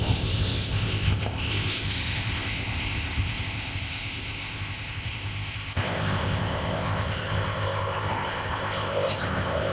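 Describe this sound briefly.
Engines of vintage military vehicles running as a convoy of Jeeps, a Humvee and a six-wheel army truck drives along, their engine notes rising and falling.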